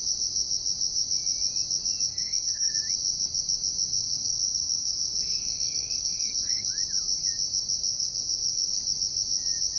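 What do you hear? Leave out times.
Steady, rapidly pulsing insect chorus, with short bird chirps and whistles scattered throughout.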